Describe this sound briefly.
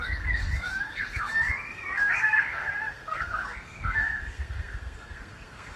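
Dawn chorus of many birds calling at once, with overlapping whistled notes that slide up and down.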